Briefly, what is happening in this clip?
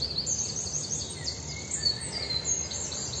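Small birds chirping and twittering, many high calls overlapping in bouts with quieter lulls between.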